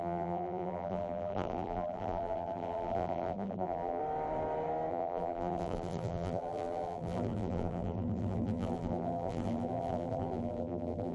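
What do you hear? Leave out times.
Opel Corsa A GSi competition car's four-cylinder engine driven hard, its pitch climbing and dropping again and again as it accelerates, shifts and slows.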